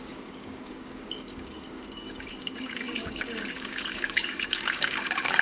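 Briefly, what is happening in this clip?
Two sharp clinks of a stainless steel saucepan being handled.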